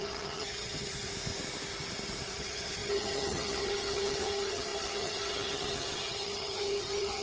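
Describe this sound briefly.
CNC router spindle running steadily with a router bit carving into a wood board: a constant high whine over a dense cutting hiss, with two very brief gaps.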